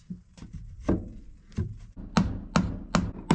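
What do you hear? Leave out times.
Knocking and thumping on wooden boards during hand woodworking.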